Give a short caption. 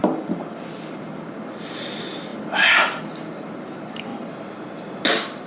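A man's breathing as he reacts to very spicy noodles.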